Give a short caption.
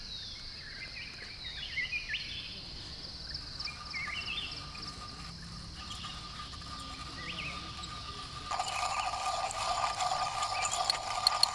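Forest ambience: insects trilling steadily with a pulsing beat and scattered short bird chirps.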